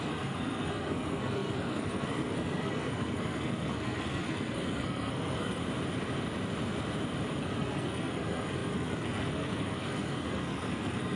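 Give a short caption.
Airbus A400M Atlas's four Europrop TP400 turboprop engines, with eight-bladed propellers, running steadily on the ground: a loud, even noise with a faint high whine.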